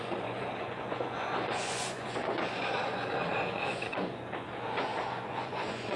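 Red wax crayon rubbing on paper as a small area is coloured in at medium pressure: a faint scratchy shading sound broken by short strokes now and then.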